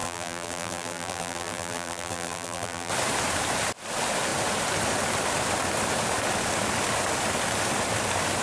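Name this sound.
waterfall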